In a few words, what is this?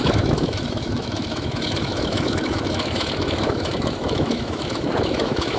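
diesel locomotive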